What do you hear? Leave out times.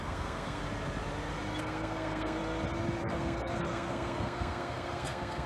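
New Holland T6.165 tractor's diesel engine running steadily under load as it pulls a disc harrow through ploughed soil.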